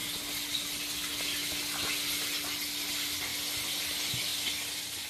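Steady hissing noise with a faint constant hum underneath and a few faint clicks; it starts suddenly and fades out at the end.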